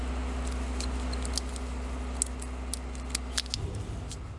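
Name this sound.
engine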